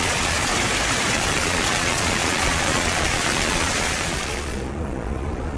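Small cascade of water splashing steadily down over rocks. The splashing cuts off sharply about four and a half seconds in, leaving a low rumble.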